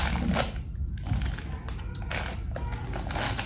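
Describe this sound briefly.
Plastic sweet wrapper crinkling and tearing as it is bitten and pulled open by hand.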